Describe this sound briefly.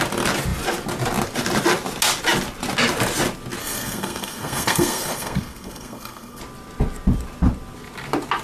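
Aluminium beer can being twisted and pushed into a styrofoam cooler lid: the foam squeaks and crunches, with irregular sharp clicks and crinkles from the can.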